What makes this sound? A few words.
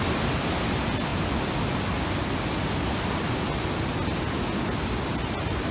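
rushing noise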